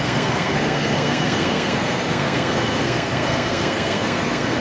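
Electric-motor centrifugal pump running steadily, its 114 mm outlet pipe pouring a heavy stream of water that splashes into the river below.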